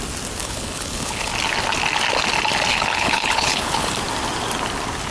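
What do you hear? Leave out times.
Beef steak sizzling on a wire grill rack over a charcoal fire: a steady hiss broken by scattered sharp pops and crackles.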